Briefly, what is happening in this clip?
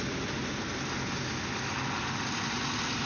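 Tractors and a trailed forage harvester running steadily under load. The harvester picks up wilted grass from the swath, chops it and blows it into the silage trailer running alongside. The engine hum sits low under a steady rushing of the cutting and blowing.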